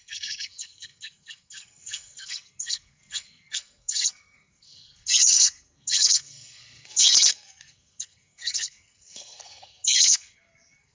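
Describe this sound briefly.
Fledgling songbird begging for food while being hand-fed.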